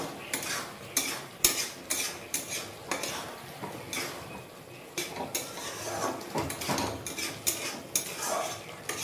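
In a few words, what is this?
spatula and wok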